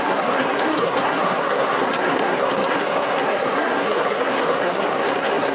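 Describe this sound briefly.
Diesel locomotive engine running steadily, heard from inside the cab, with occasional light clicks and rattles.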